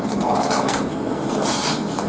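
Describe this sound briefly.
Close-up crunching and chewing of a breaded fried shrimp, in several irregular crisp crunches.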